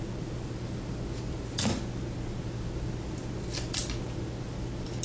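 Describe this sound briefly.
Scissors trimming the corners off a small pad.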